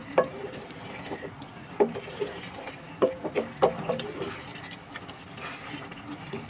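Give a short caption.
Spatula stirring chicken karahi in a non-stick pot after water has been added to the gravy, with a wet stirring sound and irregular short knocks and scrapes of the spatula against the pot.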